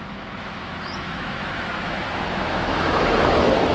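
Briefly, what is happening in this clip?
Motor vehicles passing one after another, each swelling and fading.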